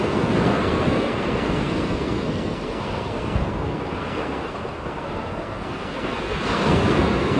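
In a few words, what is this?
ocean waves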